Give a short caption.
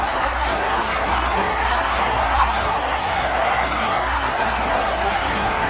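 Stadium crowd cheering on an old TV football broadcast just after a long touchdown run, a steady noise of many voices.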